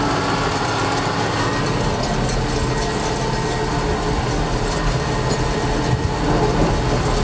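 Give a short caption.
Tractor engine running steadily under PTO load, driving a broadcast seeder, heard from inside the cab.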